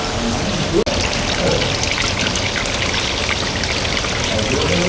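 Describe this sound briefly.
Water pouring steadily from a sheet-waterfall spillway into an aquarium, splashing and bubbling where it hits the surface.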